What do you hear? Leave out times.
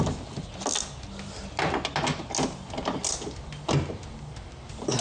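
Ratchet wrench clicking and knocking at irregular intervals as loose 10 mm bolts are backed out inside a car door frame.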